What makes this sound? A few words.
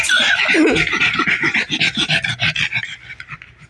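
dog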